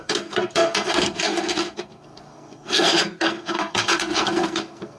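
Metal battery box being worked in and out of a toy electric boat's battery compartment, scraping and clicking against the batteries and hull in two quick bursts of rattling scrapes.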